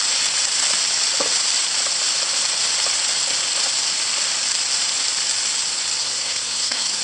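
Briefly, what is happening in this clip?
Oil sizzling steadily in a nonstick frying pan as a Thai stir-fry of garlic, shallots, chilies, chicken liver and basil is cooked, with a few light clicks of a plastic spatula against the pan.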